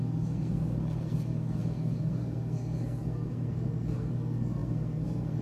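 Steady low hum of a refrigerated display case running, with a few faint light clicks and crinkles of a plastic cake container being handled.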